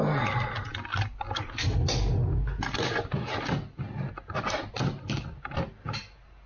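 Irregular clicks, taps and knocks of handling at a desk, with a denser, louder patch about a third of half a second in; it goes almost quiet near the end.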